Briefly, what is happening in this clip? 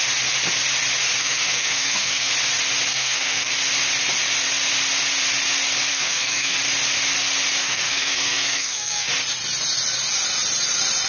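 Table saw running as MDF is cut.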